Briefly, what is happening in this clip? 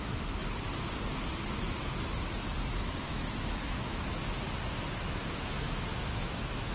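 Muddy, rain-swollen river rushing steadily below the rock cliffs: a loud, even wash of water noise with no breaks.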